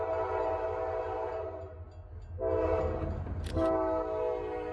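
Diesel locomotive's multi-chime air horn blowing two long blasts, with a brief sharp crack in the middle of the second one. A steady low rumble from the passing freight train lies underneath.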